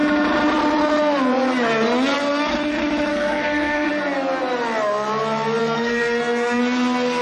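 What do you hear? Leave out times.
Honda-powered Dallara IndyCar's 2.2-litre twin-turbo V6 held at high revs, its pitch swinging up and down as the spinning rear tyres drive the car round in smoking donuts.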